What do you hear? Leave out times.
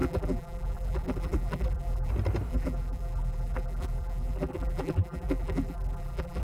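Computer keyboard typing: quick, irregular key clicks in runs, over a steady low hum.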